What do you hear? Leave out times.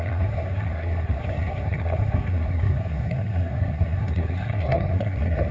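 Muffled underwater sound of a swimming pool picked up by a submerged camera: a steady low drone with no distinct events.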